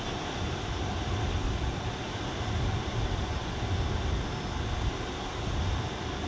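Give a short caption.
Steady rush of air over the canopy inside a motorglider's cockpit in gliding flight, with a low buffeting rumble underneath.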